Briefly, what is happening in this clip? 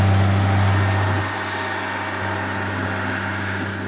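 Loram shoulder ballast cleaner running.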